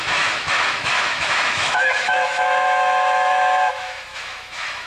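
Narrow-gauge steam locomotive hissing steam from its open cylinder cocks, with a regular beat. About two seconds in, its whistle gives two short toots and then a steady blast of about a second and a half.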